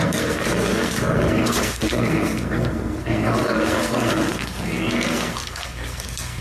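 Five-week-old Entlebucher Mountain Dog puppies vocalising in short repeated calls, loudest about three and a half seconds in.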